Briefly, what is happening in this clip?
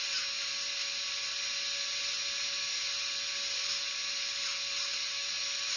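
Contra-angle dental handpiece fitted with an inverted-cone bur, cutting a plastic practice molar: a steady whine over a hiss.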